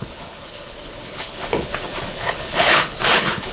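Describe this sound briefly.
Plastic children's scissors cutting and scraping through moulded play sand, with irregular crunching and scraping strokes.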